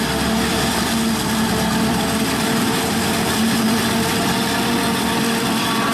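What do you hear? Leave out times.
John Deere 7450i self-propelled forage harvester at work chopping maize, with the tractor and trailer running alongside to take the crop: a steady, loud machine drone carrying several high, steady whining tones.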